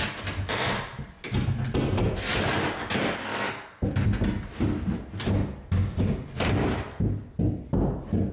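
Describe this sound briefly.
Pry bar knocking and prying a ceramic tile tub surround and its drywall backing off a bathroom wall: repeated irregular knocks and thuds with cracking and scraping in between.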